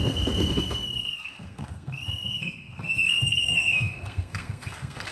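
A high, shrill whistle blown three times: a long blast of about a second and a half, a short one, then one of about a second that wavers slightly.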